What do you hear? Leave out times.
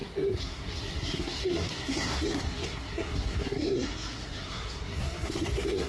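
Feral pigeons cooing.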